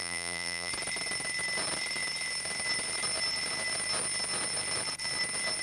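Twin-bell alarm clock ringing steadily without a break, starting suddenly.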